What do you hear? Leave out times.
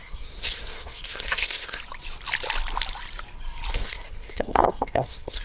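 Water poured from a steel tumbler over a stone grinding mortar (aattukal) and swished by hand over the stone as it is washed, splashing and trickling in uneven bursts.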